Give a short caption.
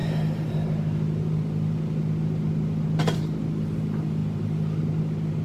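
A steady low hum of room machinery.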